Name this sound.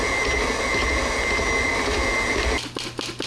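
stand mixer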